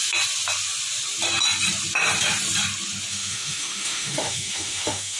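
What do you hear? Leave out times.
Grated bottle gourd halwa sizzling in ghee in a steel kadhai while roasted nuts are tipped in from a small metal pan and stirred through with a silicone spatula.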